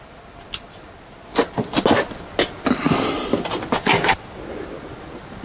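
A series of sharp clicks and light taps from handling a small hot glue gun and a plastic dent-puller tab being pressed onto a car body panel, with a short rustle in the middle.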